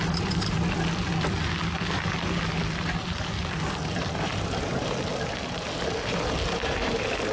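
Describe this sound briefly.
Bicycle rolling along a forest track.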